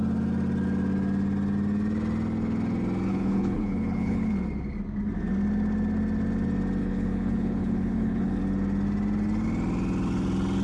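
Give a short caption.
Twin-turbo Coyote 5.0 V8 Mustang engine heard from the ride-along: running steadily under way.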